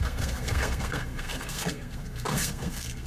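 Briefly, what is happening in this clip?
Trading card packs and their cardboard box being handled and torn open: irregular rustling and crinkling of pack wrappers with scattered knocks of cardboard on the table.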